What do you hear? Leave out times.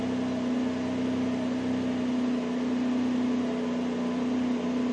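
Ford Edge engine starting.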